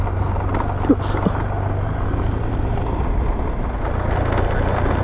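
Adventure motorcycle engine running steadily under way on a gravel track, with the rush of wind and tyres on the loose surface.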